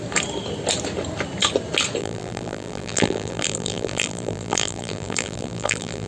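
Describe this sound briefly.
A person chewing and biting fried kachori dipped in potato curry, with frequent short crunches and mouth clicks at an irregular pace.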